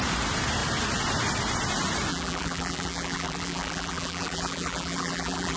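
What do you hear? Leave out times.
Steady hiss of heavy rain and rushing floodwater.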